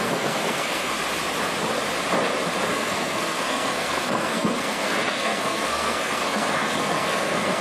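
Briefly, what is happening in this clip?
Loud, steady rush of a muddy floodwater torrent.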